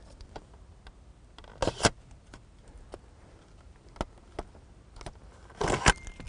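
Fuji FP-3000B peel-apart instant film being pulled by its paper tabs from the holder: two short scraping pulls of paper, about one and a half seconds in and again about five and a half seconds in, the second the louder, with small handling clicks between.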